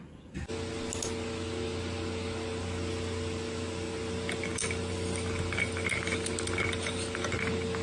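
A metal spoon stirring iced coffee in a ceramic mug, the ice cubes clinking against the spoon and the mug in scattered sharp clicks, over a steady low hum. It opens with a soft handling of a paper pad before the hum comes in.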